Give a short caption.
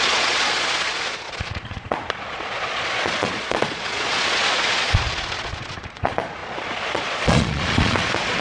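Fireworks display: sharp bangs of shells bursting.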